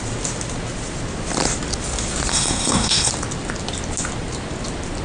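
Scattered sharp clicks and scratches of a Chinese water dragon's claws on a hardwood floor as it lunges at and seizes a small snake, the loudest about three seconds in.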